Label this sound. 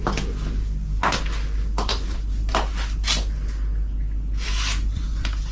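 footsteps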